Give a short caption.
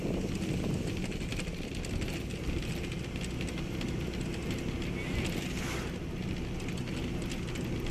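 Engine and road noise of a moving vehicle heard from inside it: a steady, low engine drone under a hiss of road and wind noise.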